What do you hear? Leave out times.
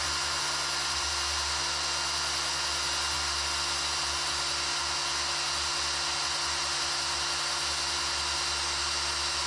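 Corded electric drill running at a steady speed, turning an oil pump priming tool to drive the oil pump of a 383 stroker engine. This is the oiling system being primed, with oil pushed through the engine before its first start.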